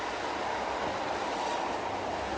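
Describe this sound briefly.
Steady rushing noise of city street traffic.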